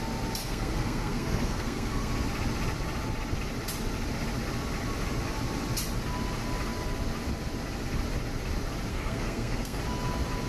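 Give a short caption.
Passenger train standing at the platform with its diesel-electric locomotive idling: a steady low rumble, with short high ticks now and then.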